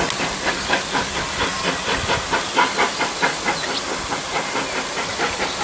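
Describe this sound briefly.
Polish PKP class Pt47 two-cylinder steam locomotive working away under power, its exhaust beating in a quick even rhythm over steady hissing steam.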